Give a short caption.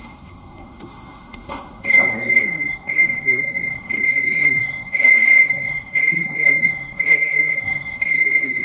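Heart monitor beeping with each heartbeat.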